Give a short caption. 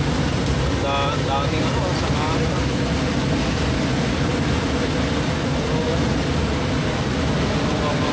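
Steady engine and road noise heard from inside a lorry cab while driving along a highway.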